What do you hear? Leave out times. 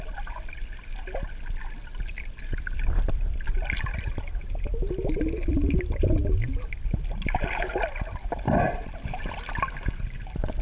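Underwater sound picked up by a GoPro inside its waterproof housing: a low, steady muffled rumble of moving water with scattered knocks and clicks. Bubbling, gurgling water comes in bursts.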